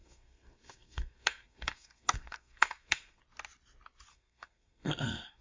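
Plastic back cover of an Acer Iconia One 10 tablet being pressed back onto the frame, its clips snapping into place in a quick, irregular series of sharp clicks.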